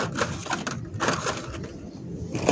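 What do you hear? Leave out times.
Blister-carded die-cast toy cars being handled and shuffled in a cardboard shipping case.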